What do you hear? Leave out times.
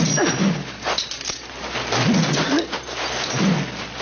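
Hand-to-hand fight.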